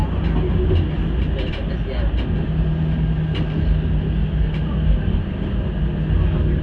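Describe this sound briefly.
Tram running noise heard from inside the car: a steady rumble with rattles and a low hum, with indistinct voices throughout.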